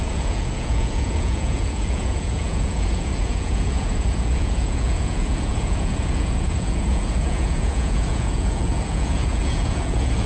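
Freight train cars rolling past: a steady rumble of wheels on rails with no distinct knocks or horn.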